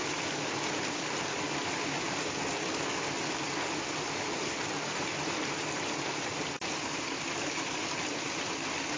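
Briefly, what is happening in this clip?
Heavy rain drumming steadily on a tin roof, with rainwater pouring off the roof edge.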